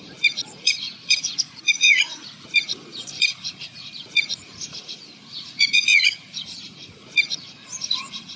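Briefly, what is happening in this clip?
Red-wattled lapwing calling over and over, in quick runs of sharp, high notes.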